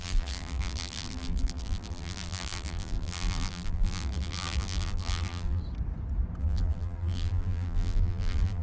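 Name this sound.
car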